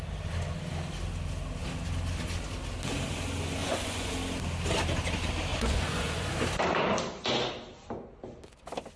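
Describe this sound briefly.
Electric cable hoist motor running with a steady low hum.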